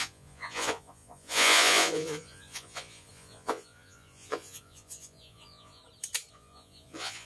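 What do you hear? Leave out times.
Fish being cleaned by hand and with a knife over a metal basin: scattered clicks and knocks of the blade and fish against the basin.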